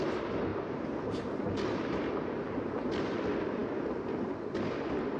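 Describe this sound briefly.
Fireworks salute fired from salute launcher vehicles.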